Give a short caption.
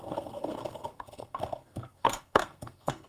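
Wooden pestle pounding in a small wooden mortar.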